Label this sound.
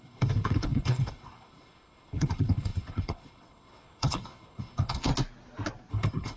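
keyboard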